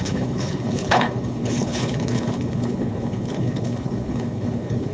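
Steady low hum with light handling noise: a brief scuff about a second in and a few faint clicks after it, as hands pick up a paint roller cover in its plastic wrapper.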